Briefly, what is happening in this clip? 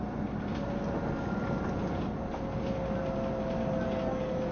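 Electric commuter train running, heard from inside the front car: a steady rumble of wheels on rail with scattered clicks, and a motor whine slowly falling in pitch as the train slows towards a station.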